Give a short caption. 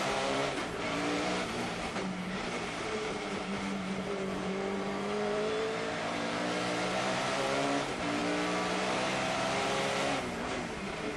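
Sunbeam Lotus rally-derived race car's four-cylinder engine running hard. Its pitch climbs through the gears and drops at each change, with several lifts and downshifts for corners.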